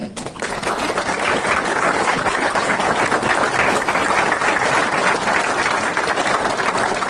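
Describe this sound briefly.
Audience applauding.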